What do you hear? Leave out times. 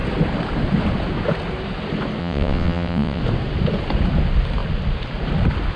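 Wind buffeting the microphone.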